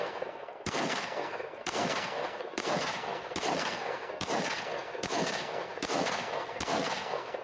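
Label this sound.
pistol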